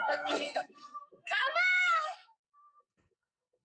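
A woman's high-pitched, drawn-out vocal cry that rises then falls, about one and a half seconds in, from exertion during the squat drill. It is preceded by a brief burst of voice at the start.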